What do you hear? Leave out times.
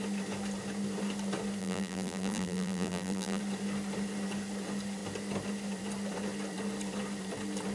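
Washing machine running.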